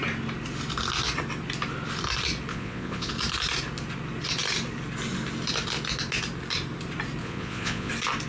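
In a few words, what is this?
knife carving wood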